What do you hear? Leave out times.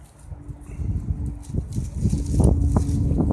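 Two dogs play-fighting: growling and scuffling in bursts, with short lulls between bouts.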